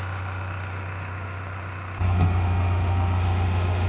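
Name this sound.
backhoe engine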